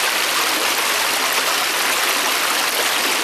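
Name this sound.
creek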